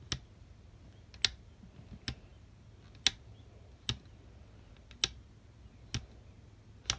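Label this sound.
fire alarm strobe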